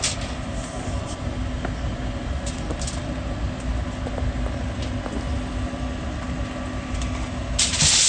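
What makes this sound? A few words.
aluminium foil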